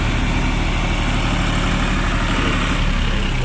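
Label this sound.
tractor engine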